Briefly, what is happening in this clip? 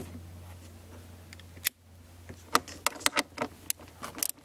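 Ratchet and 8 mm socket clicking and rattling as the bolts holding a mass airflow sensor housing are undone.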